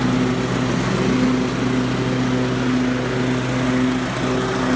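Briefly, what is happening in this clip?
Giant Mow walk-behind mower's engine running steadily on its first run after a deck belt replacement.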